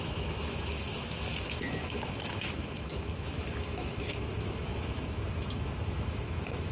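Hands mixing gram flour into sliced potatoes and onions in a steel bowl: soft rustling with a few light metal clinks, the sharpest about two and a half seconds in.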